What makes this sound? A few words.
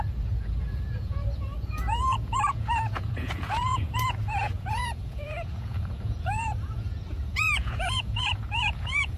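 monkey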